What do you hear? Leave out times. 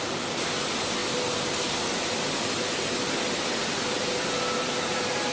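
Steady, even roar of stone-slab factory machinery, with a faint steady tone beneath it.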